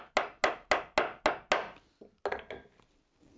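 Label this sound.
chisel and mallet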